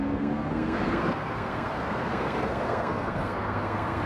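Lamborghini Aventador's V12 engine accelerating away, its pitch rising for about a second, then cut off abruptly. Steady road traffic noise follows.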